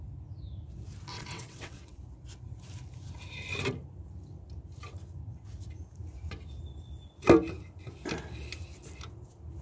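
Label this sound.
wood on metal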